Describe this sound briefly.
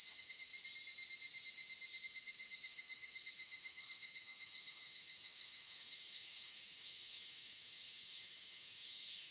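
A dawn chorus of cicadas and crickets: a dense, steady, high-pitched shrill.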